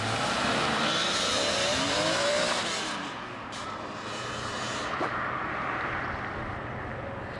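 BMW E46 sedan accelerating hard away, its engine note rising in pitch over tyre and road noise. It is loudest one and a half to two and a half seconds in, then fades as the car pulls off into the distance.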